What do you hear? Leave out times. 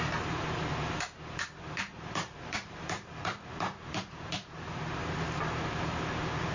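Hammer blows on a bent metal license plate laid on a wooden block, flattening it out.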